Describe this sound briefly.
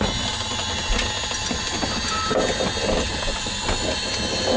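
Scattered clicks, knocks and rustling of people moving about inside a small plane's cabin with the engine shut down, as a headset is hung on its hook by the windshield.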